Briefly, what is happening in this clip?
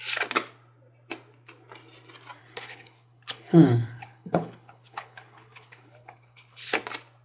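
Tarot cards being shuffled and laid out by hand: irregular crisp snaps and swishes.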